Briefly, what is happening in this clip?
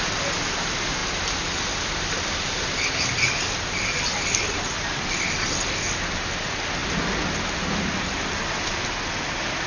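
Steady rain falling on a flooded street, a constant hiss of drops on the water.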